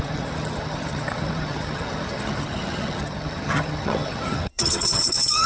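A thin, high-pitched flickering chirr with a few faint taps. It breaks off suddenly, and a small bell on a cat's wand toy starts jingling. Near the end a kitten gives one short meow that rises and falls.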